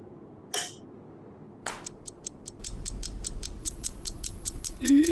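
A wall light switch clicks once about half a second in. After that comes a run of quick, even mechanical clicks, about five a second, over a low hum. Near the end there is a short hummed voice sound.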